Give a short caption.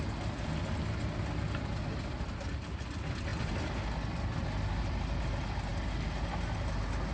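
Small motorboat's engine running steadily, heard from aboard the boat.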